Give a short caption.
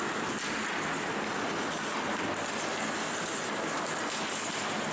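Steady, even din of an indoor ice rink during a hockey game, with no single event standing out.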